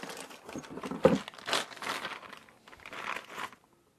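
Clear plastic bag of RC shock parts crinkling as it is handled and opened, loudest about a second in, then thinning out.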